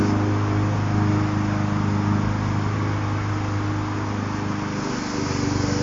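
A steady low mechanical hum runs throughout. Near the end comes a short hiss of an aerosol can being sprayed into a brush fire, lighting a puff of flame.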